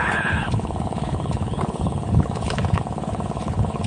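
A goat bleats once right at the start, a short wavering call. Under it a small engine runs steadily with a low rumble.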